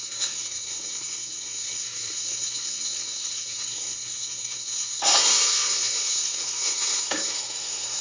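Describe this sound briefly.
Oil sizzling in a steel pan with fennel seeds, nigella seeds, ginger and garlic frying.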